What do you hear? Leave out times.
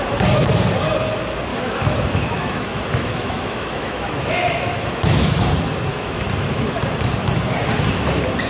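Volleyballs being spiked in warm-up.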